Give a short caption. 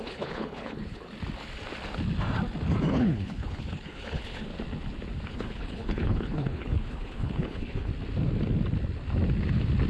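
Mountain bike rolling fast down a rough trail: tyre noise with scattered sharp rattles and knocks over bumps.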